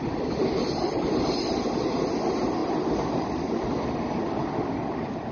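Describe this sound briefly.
Moscow Metro train passing on an open-air surface track, its wheels running on the rails.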